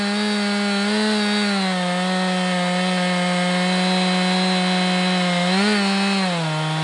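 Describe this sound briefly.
Husqvarna 365 X-Torq two-stroke chainsaw running at full throttle, cutting into a large sycamore trunk. The engine note dips again and again as the chain bogs down under load in the cut.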